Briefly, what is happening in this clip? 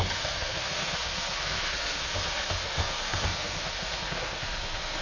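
Chopped tomatoes with spices frying in a kadai: a steady sizzle, with the light scrape and tap of a slotted spatula stirring them.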